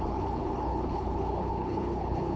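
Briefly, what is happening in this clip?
Go-kart engine running hard without a break, its pitch rising and falling as it speeds up and slows down.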